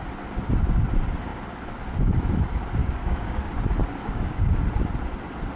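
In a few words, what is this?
microphone noise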